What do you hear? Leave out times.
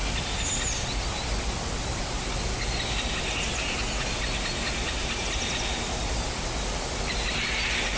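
Steady loud rushing noise with a low rumble. Bird calls come faintly through it.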